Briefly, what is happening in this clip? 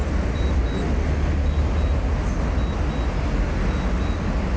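Steady roadway traffic noise from a busy highway: a constant rumble of passing cars, buses and trucks, without any distinct single event.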